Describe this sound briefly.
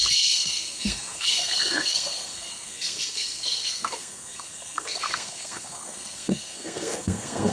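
Wooden paddles dipping and splashing and knocking against the side of a wooden dugout canoe, stroke after stroke.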